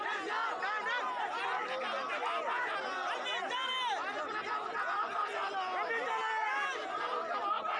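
Large crowd of men shouting over one another, loud and unbroken, as protesters jostle with police.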